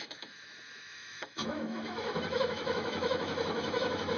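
A 1979 Trans Am's 403 Oldsmobile V8 being cranked over by its starter for a compression test, starting about one and a half seconds in and running steadily. Before it, a steady buzzing tone stops about half a second in.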